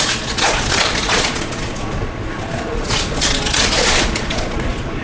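Baseball trading cards and a foil card pack being handled, giving crinkling and rustling in two bursts: one from about half a second to a second in, another around three to four seconds in.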